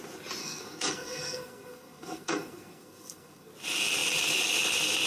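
An aerosol can spraying foam in one steady hiss for about three seconds, starting about four seconds in. Before it come two sharp clicks, about a second in and again a second and a half later.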